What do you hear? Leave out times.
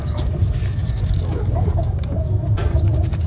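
Chickens clucking in short, broken calls over a steady low rumble, with scattered light clicks and taps.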